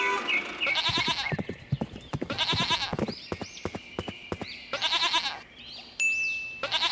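Goat bleating four times, about two seconds apart, each bleat under a second and wavering, with quick tapping clicks between the bleats. A short steady whistle tone comes shortly before the last bleat.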